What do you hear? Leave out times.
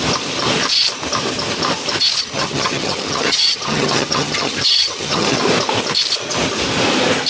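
Double-wall paper cup sleeve machine running in steady cycles: continuous mechanical clatter.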